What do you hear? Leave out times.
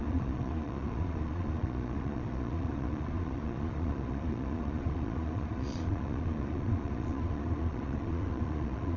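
Ford Maverick's heater blower fan running on full, a steady rush of air from the vents over a low rumble.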